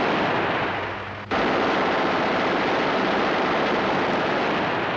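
Thompson submachine gun firing long continuous bursts, a dense rattle that drops back about a second in, starts again suddenly at about a second and a half, and fades near the end.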